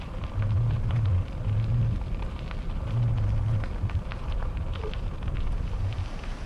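Trek 8.5 DS bicycle's tyres rolling over a rough, debris-strewn trail with a steady scatter of small sharp crackles and ticks, under a low wind rumble on the camera's microphone that surges in several gusts.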